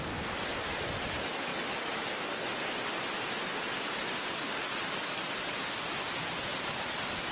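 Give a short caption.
Steady rushing of a waterfall and the rocky stream below it.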